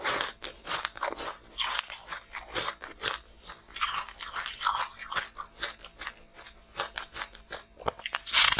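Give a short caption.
A person biting and chewing a porous, colored block of frozen ice close to a clip-on microphone: a continuous run of crisp, crackly crunches.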